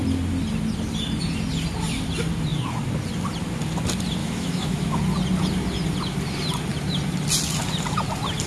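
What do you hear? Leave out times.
Muscovy ducks and a chicken feeding on gravel: soft clucking and many quick pecking clicks, over a steady low rumble.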